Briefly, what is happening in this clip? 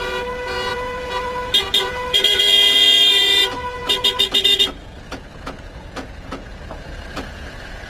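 Car horns of a slow-moving celebration convoy honking: long held blasts overlapping one another.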